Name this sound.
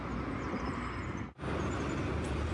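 road traffic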